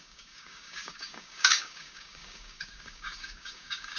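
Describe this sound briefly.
Small clicks and rustles of hands handling ice-fishing tackle at a short rod.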